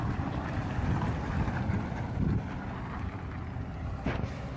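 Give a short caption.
Diesel semi truck pulling a bottom-dump trailer driving slowly past and turning.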